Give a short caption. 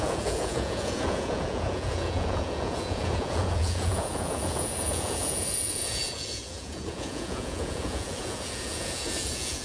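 Freight train cars rolling past on steel rails.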